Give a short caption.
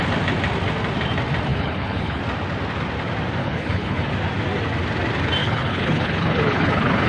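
Road traffic: engines of trucks, auto-rickshaws and scooters running and passing close by, a steady low rumble.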